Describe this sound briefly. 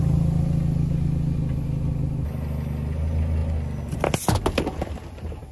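Car tyre rolling over full aluminium drink cans and crushing them.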